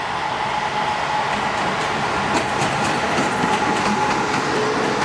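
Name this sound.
passenger train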